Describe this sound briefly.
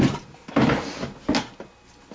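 Hands rummaging through belongings.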